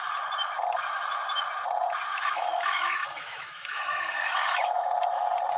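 Small electric motors of radio-controlled toy excavators whining, cutting in and out and changing pitch as the boom, arm and bucket are worked.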